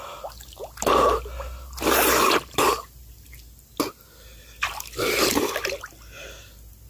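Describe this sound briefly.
A man catching his breath after holding it underwater: a series of about seven heavy gasps and blowing exhales, mixed with water splashing and dripping off him as he surfaces.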